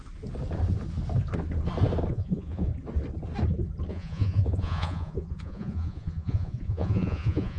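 Steady low wind rumble on the microphone, with water slapping against a small boat's hull now and then.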